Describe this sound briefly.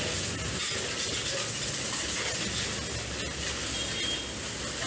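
Water jet from a washing hose spraying onto a motorcycle and the wet tile floor: a steady hiss with uneven splashing and spattering.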